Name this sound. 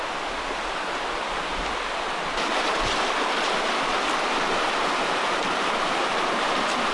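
creek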